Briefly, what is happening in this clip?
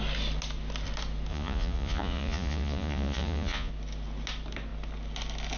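Hands working at the plastic base of a laptop: scattered clicks and scratches.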